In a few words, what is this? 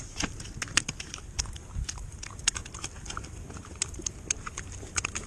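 footsteps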